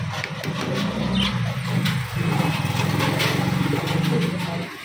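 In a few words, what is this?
engine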